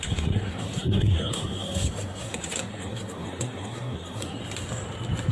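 Hands folding a sheet of paper and pressing the creases against a wooden tabletop: a few soft, low thumps and handling sounds, the loudest about a second in.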